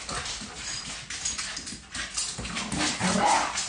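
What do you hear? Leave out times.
Two dogs, a Shiba Inu and a German Shepherd, playing chase, whining and giving a few short barks.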